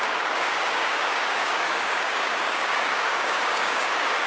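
Heavy rain falling steadily, a dense even hiss with scattered drop ticks.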